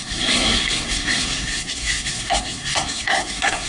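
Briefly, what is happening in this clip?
Screwdriver turning the gib retaining screw under a Bridgeport milling machine table: soft rubbing.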